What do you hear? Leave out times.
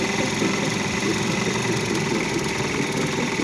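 Brother PR1000e ten-needle embroidery machine running steadily at speed, a rapid, even run of needle strokes with a steady high whine.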